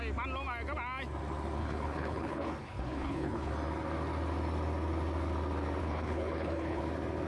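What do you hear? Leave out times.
A boat's diesel engine running hard under heavy load, a deep steady drone, as the boat pushes against a fast current through a canal sluice.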